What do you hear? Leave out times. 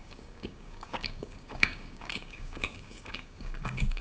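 Close-miked chewing of a mouthful of laccha paratha dipped in curry: wet, irregular chewing with many small mouth clicks.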